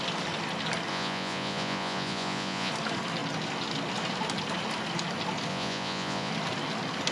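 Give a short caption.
Heavy rain falling on a paved patio, heard through a closed glass door: a steady hiss with scattered ticks of drops.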